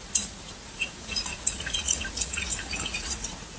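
Lead nitrate solution sloshing in a glass Erlenmeyer flask as it is swirled: a faint, irregular patter of small liquid drips and clicks against the glass.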